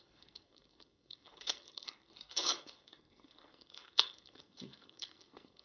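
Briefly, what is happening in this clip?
Close-up eating sounds: food being bitten, crunched and chewed, with scattered sharp clicks and taps.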